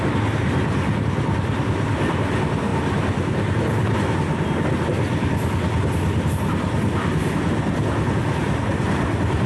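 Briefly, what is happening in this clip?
Sarnath Express passenger coach running at speed, heard through an open doorway: the loud, steady running noise of wheels on the track.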